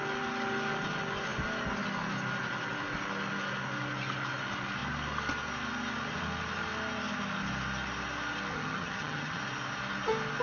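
Electric stand mixer motor running steadily, its beater turning through a butter-and-sugar mixture in a stainless steel bowl.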